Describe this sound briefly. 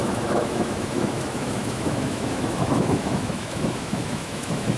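Thunderstorm: steady rain with a low rumble.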